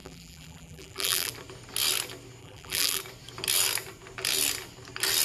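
Socket ratchet clicking through about six strokes, each stroke a short burst a little under a second apart, running the pinion nut down onto the yoke.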